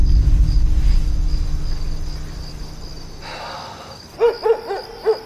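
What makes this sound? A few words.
owl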